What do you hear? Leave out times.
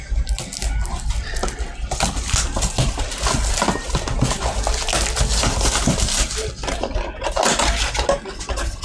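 Cardboard trading-card blaster boxes being torn open and handled by hand: tearing cardboard and crinkling plastic wrap, with many small clicks and taps and a few sharp louder snaps.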